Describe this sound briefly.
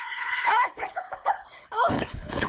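A pet animal's high, whining cries.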